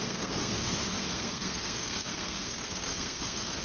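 Heavy thunderstorm rain pouring steadily onto a concrete driveway, a constant even hiss and patter.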